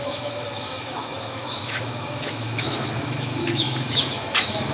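Small birds chirping outdoors: short high chirps every second or so, over a low steady hum.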